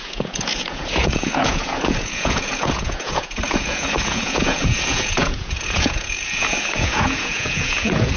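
Mountain bike riding down a rough dirt trail. Frequent irregular knocks and rattles from the bike over the bumps sit over a steady rush of tyre and trail noise.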